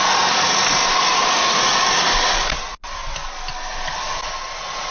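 Hand-held hairdryer running on its lower setting: a steady blowing rush with a whining tone, with a momentary break about three seconds in.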